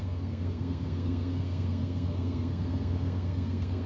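A steady low hum with a faint steady higher drone over it, even throughout, like the continuous running of a room appliance's motor.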